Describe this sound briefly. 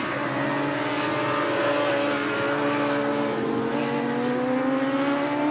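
Several racing motorcycles running hard around a track, their engine notes rising and falling as they accelerate and change gear.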